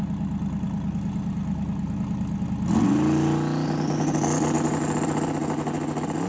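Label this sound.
car engine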